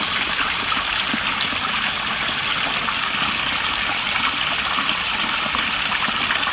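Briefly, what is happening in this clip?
Water of a small rocky ditch stream trickling and splashing down over mossy stones into a shallow pool, a steady rush.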